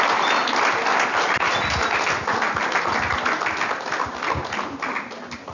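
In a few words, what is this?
applause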